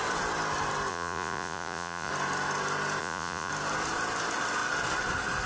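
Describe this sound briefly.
Small moped engine running as the moped is ridden.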